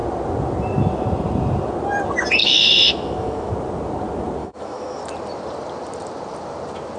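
Red-winged blackbird singing once about two and a half seconds in: a short rising lead-in note and then a loud, buzzy trill lasting under a second. Under it a low background rumble cuts out abruptly about four and a half seconds in.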